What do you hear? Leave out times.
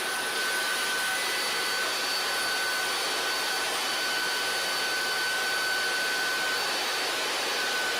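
Home-built gas turbine engine running steadily: a loud jet roar with a high, steady turbine whine.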